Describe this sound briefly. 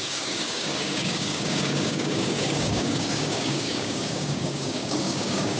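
Garden-hose spray nozzle jetting water onto a split air conditioner's indoor coil, the runoff splashing into a plastic bucket.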